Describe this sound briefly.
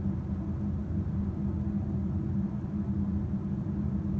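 A steady low hum that stays unchanged throughout.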